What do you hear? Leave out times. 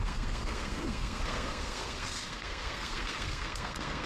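Mountain bike rolling along a dirt trail: steady tyre and drivetrain noise with wind rumbling on the action camera's microphone, and a few sharp knocks as the bike rattles over bumps.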